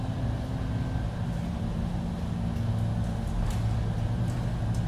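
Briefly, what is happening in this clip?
Steady low machine hum.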